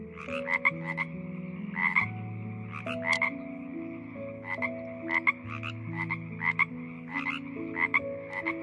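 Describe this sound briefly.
Frog croaking.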